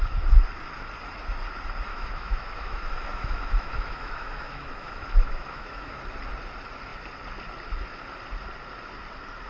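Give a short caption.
Mountain stream rushing over boulders, a steady hiss of running water.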